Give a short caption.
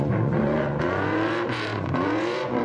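A Chevy 6.0 L LS V8 in a rock-crawling Jeep Wrangler revving hard in repeated surges as it powers up a rock climb, its pitch rising and falling with each stab of throttle.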